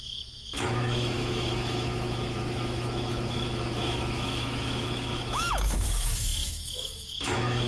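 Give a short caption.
A miniature model engine running and driving its belts.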